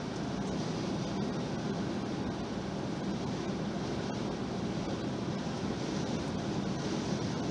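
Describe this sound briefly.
Steady road and tyre noise with engine hum inside a vehicle's cabin cruising at highway speed.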